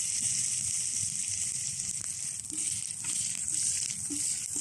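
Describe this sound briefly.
Food stir-frying at high heat in a frying pan held over an open wood fire: a steady high sizzle with scattered small crackles.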